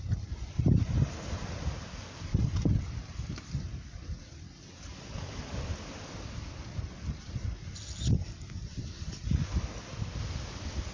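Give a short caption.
Wind buffeting the microphone in irregular gusts, over a faint steady wash of calm sea at the edge of a shingle beach.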